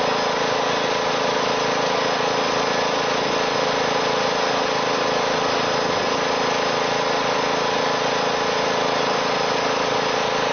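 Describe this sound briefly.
Tractor engine running loud and at a steady speed as the tractor drives along a tilled field, heard close to the machine.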